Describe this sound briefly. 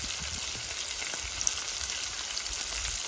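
Fish steaks frying in hot oil in a pan over a gas burner: a loud, steady sizzle.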